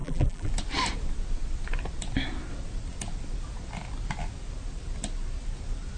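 A dozen or so scattered, irregular clicks and taps from working a computer while a document is paged through, the loudest about half a second in.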